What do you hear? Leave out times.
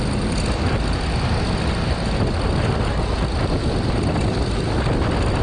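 Motorcycle ridden at speed, heard from an onboard camera: engine running under a steady rush of wind noise.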